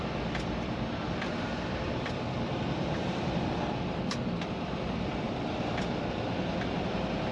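Semi truck's diesel engine running steadily at low speed, heard from inside the cab, with a few sharp clicks and rattles, the loudest about halfway through.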